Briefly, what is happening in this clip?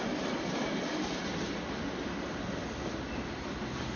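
Metra bilevel commuter train pulling into the station behind its EMD F40PH diesel locomotive.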